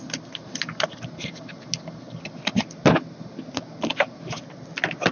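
Light clicks and taps of trading cards and a clear plastic card holder being handled, with one sharper click about three seconds in.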